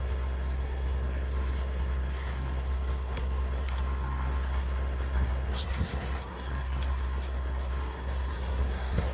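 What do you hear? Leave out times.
Steady low rumble of a motor vehicle engine running.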